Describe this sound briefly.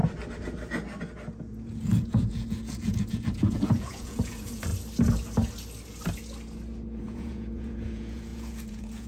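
A cleaver knocking and scraping on a wooden cutting board as raw meat is cut over a kitchen sink, with some water sounds from the sink.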